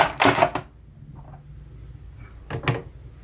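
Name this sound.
lathe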